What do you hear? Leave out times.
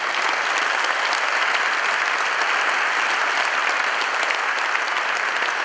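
Audience applauding.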